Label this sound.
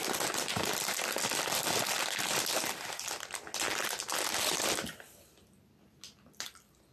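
plastic bag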